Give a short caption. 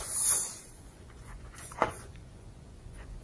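Scissors cutting open a mesh-net stress ball.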